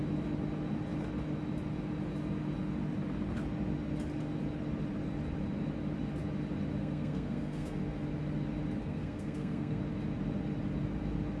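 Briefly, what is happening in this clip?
Airbus A320's CFM56-5B turbofan engines running at taxi power, heard inside the cabin as a steady drone with a thin high whine.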